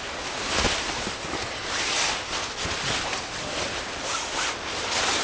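Nylon hammock and sleeping-bag fabric rustling in several swishes as someone shifts about inside a hammock, with a click near the start.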